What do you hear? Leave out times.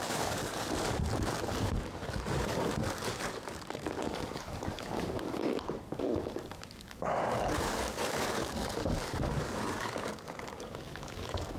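Tight cellophane wrap crinkling and crackling in irregular bursts as a pair of boxing gloves is handled and unwrapped.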